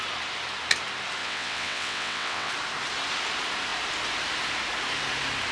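Steady hiss of rain during a thunderstorm, with one sharp tick about half a second in and a low rumble of distant thunder building near the end.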